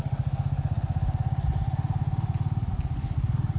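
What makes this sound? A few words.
engine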